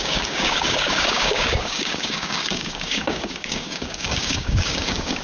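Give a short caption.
Mountain bike tyres rolling through mud and standing puddles, splashing, with frequent short knocks and rattles from the bike over the rough, wet trail.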